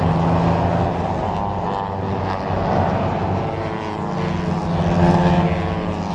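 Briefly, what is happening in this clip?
Racing motorcycle engines running at high revs, fading into the distance.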